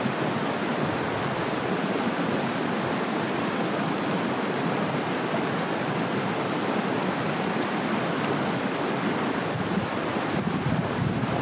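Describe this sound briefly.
Small mountain creek rushing steadily over rocks and riffles.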